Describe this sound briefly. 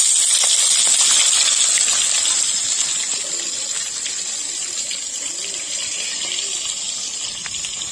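Fish pieces frying in hot oil in a kadai.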